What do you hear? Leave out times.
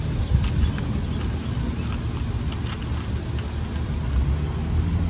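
Plastic Rubik's Cube layers being turned by hand: a few scattered clicks over a steady low outdoor rumble.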